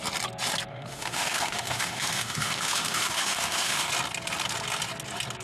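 Close-up crunching and crackling of crispy fried food being eaten, mixed with the rustle of its paper wrapper. The crackles come thick and irregular, then thin out over the last second or two.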